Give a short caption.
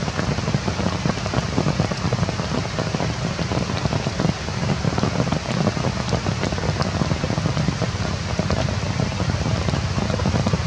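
Steady rain falling on leaves.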